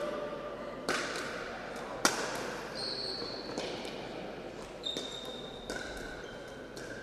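Pickleball paddles striking the plastic ball in a rally: a sharp pop about a second in, a louder one about a second later, then several fainter hits. Short high squeaks of shoes on the hall floor come between the hits.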